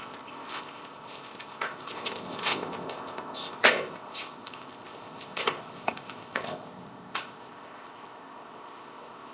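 A string of sharp knocks and clacks from hard objects, about nine in all, spread unevenly between about one and a half and seven and a half seconds in, the loudest about three and a half seconds in.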